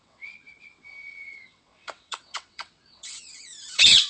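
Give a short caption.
Rose-ringed parakeet calling.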